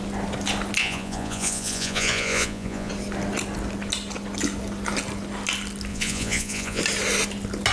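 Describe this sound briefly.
Metal forks and spoons clinking and scraping against plates while people eat, with close-miked eating noises.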